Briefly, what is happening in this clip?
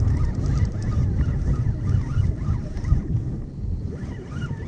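Wind buffeting the camera microphone on open sea, with sea water washing around a kayak.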